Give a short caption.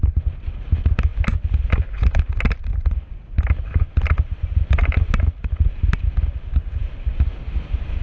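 Mountain bike descending rocky dirt singletrack: wind buffeting the camera microphone as a steady low rumble, with tyres crunching over stones and frequent sharp clicks and clatters from the bike jolting over bumps.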